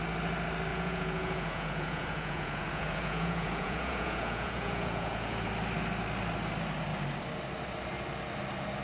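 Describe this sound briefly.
Diesel engines of an EZ80 zero-tail compact excavator and a wheel loader running as they dig and shift soil, the engine note rising and falling with the work.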